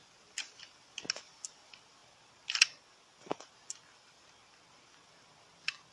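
Handling noise: sporadic light clicks and taps of plastic from the opened hull of a toy RC boat, with one sharper click about two and a half seconds in.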